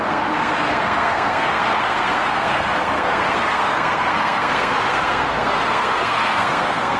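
Steady traffic noise from cars and lorries on a dual carriageway: an even rushing sound of tyres and engines, with no single vehicle standing out.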